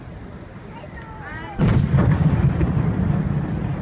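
A firework shell bursts with a single loud boom about two seconds in, followed by a long rumbling echo that slowly fades.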